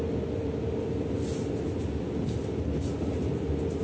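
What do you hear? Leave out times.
Heard from inside the car, a Berlin U-Bahn H-series train runs through a tunnel: a loud, steady rumble of wheels on track with two steady whining tones from the drive.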